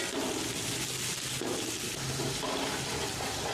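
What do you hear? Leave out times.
Onion-tomato masala sizzling as it fries in oil in a large metal pot, while a metal spoon stirs it, scraping and clicking against the pot. The spices have just gone in and the tadka is being browned.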